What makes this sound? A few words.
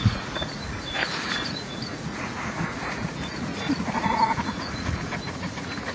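sheep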